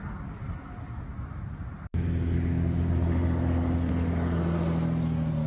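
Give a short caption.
Semi-truck diesel engine running with a steady low drone as a tractor-trailer moves past.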